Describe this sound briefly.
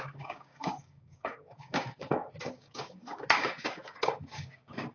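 An 18-19 Upper Deck Trilogy hockey card box and its foil packs being torn open and handled by hand: irregular crinkling and tearing rustles in short bursts.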